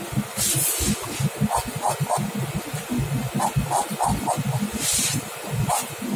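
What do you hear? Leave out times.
Ballpoint pen drawing on paper: short scratchy strokes in quick runs, with a few longer swishing lines.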